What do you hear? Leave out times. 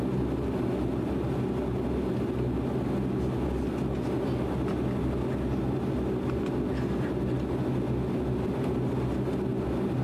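Bombardier DHC-8 Q400's two Pratt & Whitney Canada PW150A turboprop engines heard inside the cabin while taxiing: a steady drone with several held low propeller tones.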